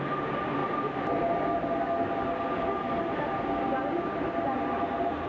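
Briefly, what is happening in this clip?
Commuter train at a station platform: a steady rumble.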